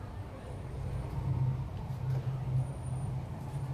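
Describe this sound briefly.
An MTR East Rail Line R-Train electric train running along the line, heard from inside the car: a steady low rumble and hum.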